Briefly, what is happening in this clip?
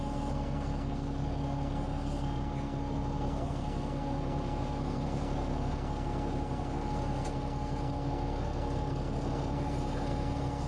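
VDL SB200 bus's diesel engine heard from inside the saloon, pulling hard with a loud steady drone.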